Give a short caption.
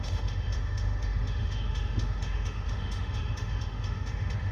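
A steady low rumble with a few faint high chirps.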